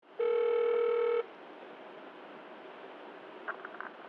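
A single steady telephone tone lasting about a second, then the steady hiss of an open phone line with a few faint clicks near the end.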